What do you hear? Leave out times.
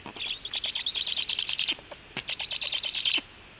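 Young black storks' begging calls at the nest.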